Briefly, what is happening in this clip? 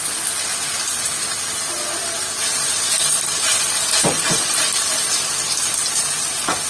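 Grated-potato pancakes sizzling steadily in hot oil in a frying pan as batter is laid in, with a few light clicks a few times along the way.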